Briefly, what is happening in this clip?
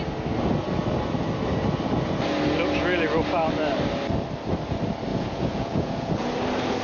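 A motorboat under way at speed: its engine runs steadily beneath a rush of wind and water.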